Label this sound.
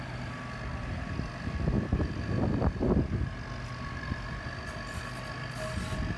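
grader engine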